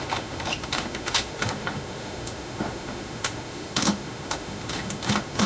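Small Phillips screwdriver undoing the screws that hold a laptop's cooling fan: scattered light, irregular clicks and ticks of the bit turning in the screw heads and the screws coming free.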